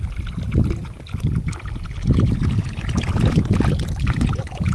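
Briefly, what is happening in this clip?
Wind buffeting the microphone in repeated low gusts, over water trickling and lapping in a stone trough.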